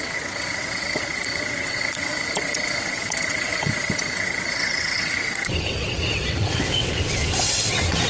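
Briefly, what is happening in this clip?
A campfire crackles with scattered sharp pops over a steady high insect trill.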